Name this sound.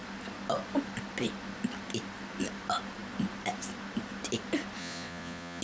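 burp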